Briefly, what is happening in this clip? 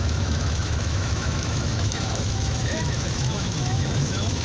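Car cabin noise while driving: a steady low road and engine rumble, with rain on the windshield and roof.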